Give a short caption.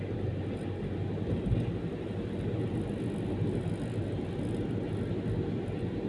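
Steady low rumble of a vehicle in motion, with three brief knocks.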